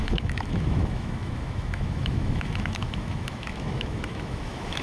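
Rain falling during a thunderstorm, with many single drops ticking sharply close to the microphone over a steady low rumble.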